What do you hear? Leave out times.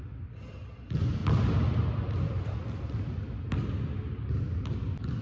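Basketball bouncing on a hardwood gym floor.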